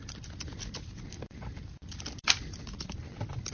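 Scissors snipping through plastic mesh pot screening: a run of faint small clicks, one a little louder about two seconds in.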